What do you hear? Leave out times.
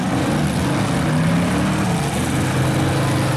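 Demolition derby cars' engines running and revving together in a loud, steady din, the pitch rising and falling as the drivers work the throttle.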